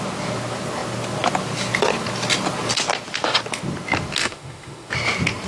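Scrabble tiles being handled and set into the plastic grid of a deluxe Scrabble board: a quiet first second, then a dozen or so short, sharp clicks and taps, irregularly spaced.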